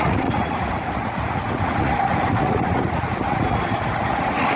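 Low rumble of a car ferry's engines and the churning of its propeller wash as it pulls away from the berth, with wind buffeting the microphone.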